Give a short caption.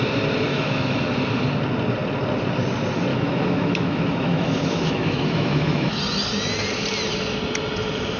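Radio-controlled 1:14.5 scale excavator and tracked loader working soil: a steady electric motor and hydraulic pump hum.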